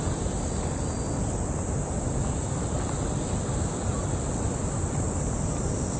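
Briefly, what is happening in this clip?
Insects droning steadily in one high, unbroken band, over a low outdoor rumble.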